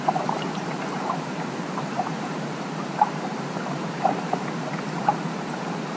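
Muffled underwater ambience picked up by a camera on a lake bed: a steady hiss with scattered faint clicks and ticks at irregular intervals. The sharpest click comes about three seconds in.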